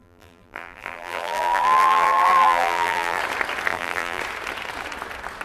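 Audience applauding and cheering. The clapping starts about a second in, swells and then tapers off, with a high held cheer from the crowd near the loudest point.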